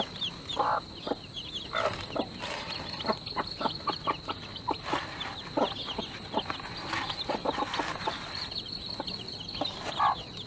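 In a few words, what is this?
chicken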